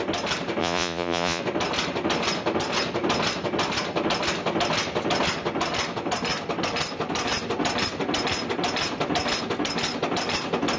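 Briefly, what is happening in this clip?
Screw nail making machine (a cold header) running.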